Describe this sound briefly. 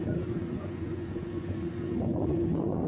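Diesel bus running along a winding mountain road, heard from inside near the back.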